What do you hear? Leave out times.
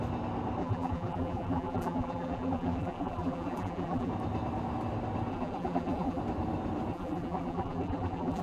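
Diesel railcar running along the track, heard from on board: a steady rumble with a constant hum.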